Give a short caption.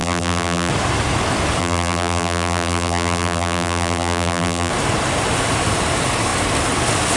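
Steady din of breaking surf mixed with the low rumble of fishing boats' engines running hard as they push out through the waves.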